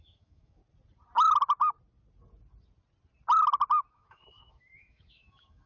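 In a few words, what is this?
dove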